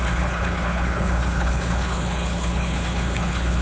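An engine running steadily at a constant speed, a low, even drone.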